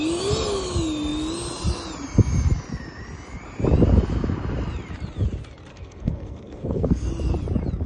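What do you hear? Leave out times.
Electric ducted fan of a Freewing 6S Hawk T1 RC jet spooling up with a wavering whine that rises and falls with the throttle.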